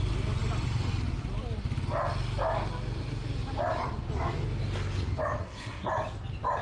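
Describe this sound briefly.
A dog barking in short single barks.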